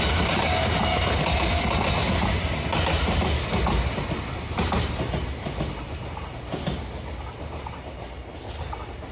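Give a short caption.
A long freight train of container wagons rolling past, wheels clacking in a steady rhythm over the rail joints.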